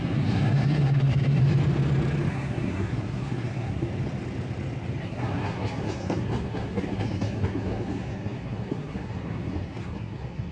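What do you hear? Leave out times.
A diesel-electric locomotive passes close.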